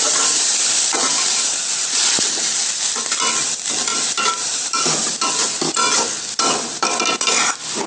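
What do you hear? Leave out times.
Cold milk poured onto hot ghee-roasted vermicelli in a steel kadhai, setting off a loud sizzle of boiling and steam that slowly dies down.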